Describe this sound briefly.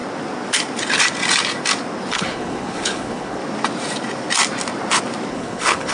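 A shovel digging into hard, rocky soil.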